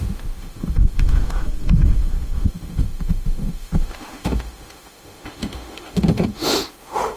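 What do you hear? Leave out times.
Low thuds and rubbing as a hand handles a camera on its mount.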